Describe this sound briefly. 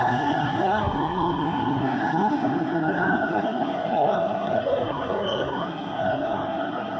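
Electric commuter train pulling into a station.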